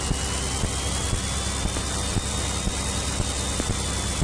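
Steady drone of a single-engine piston light aircraft in flight, engine and airflow noise together, with a thin steady whine above it and faint regular ticks about twice a second.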